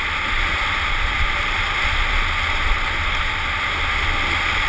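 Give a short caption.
Steady rushing of wind and trail noise on a helmet-mounted GoPro as a bike descends a dirt trail at speed, with a few sharp knocks from bumps.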